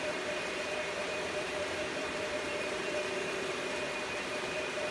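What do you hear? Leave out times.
Steady machine noise: a constant hiss with a few steady whining tones that hold level throughout.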